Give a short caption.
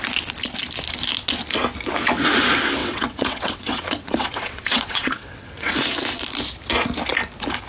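Close-miked biting into and chewing of marinated grilled beef short ribs (LA galbi), with many small wet mouth clicks and smacks.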